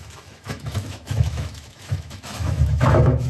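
Irregular knocks and rustling as a 5-gallon plastic pail lined with a heavy garbage bag is worked down into a cast-concrete composting toilet base, the loudest knock about two and a half seconds in.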